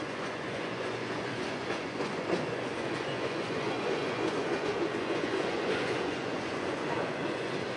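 Freight train boxcars rolling past: a steady noise of steel wheels on rail, with an occasional click as wheels cross the rail joints.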